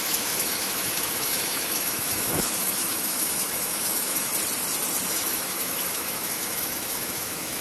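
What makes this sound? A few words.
rain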